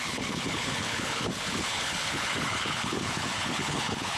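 Wind buffeting the microphone: an irregular low rumble that comes and goes in gusts, with a steady hiss above it.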